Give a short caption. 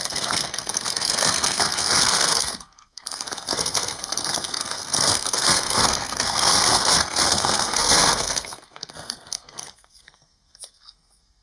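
Thin clear plastic bag crinkling and rustling in the hands as it is opened and pulled off a figure.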